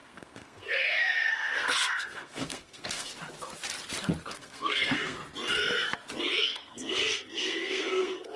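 Loud, animal-like guttural grunting and squealing calls from an unseen creature. One burst comes about a second in, and a run of repeated calls follows over the second half, with a few knocks in between.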